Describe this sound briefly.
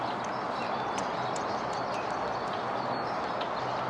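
Footsteps on a wooden boardwalk, a scatter of light knocks, over a steady hiss of outdoor background noise.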